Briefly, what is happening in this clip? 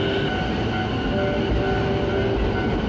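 Saikyo Line electric commuter train running through a level crossing.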